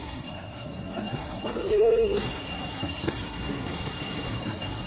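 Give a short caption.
Slow-moving train's rear cars, a passenger car and a caboose, rolling past on steel wheels with a steady rumble.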